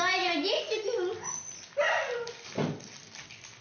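Girls' wordless, high-pitched squealing voices: a long, wavering cry in the first second and a shorter one about two seconds in.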